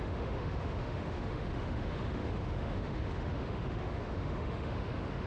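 Steady wind rumbling on the microphone, with the wash of surf from the beach beneath it.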